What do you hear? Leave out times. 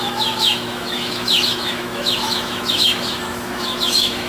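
Ducklings peeping.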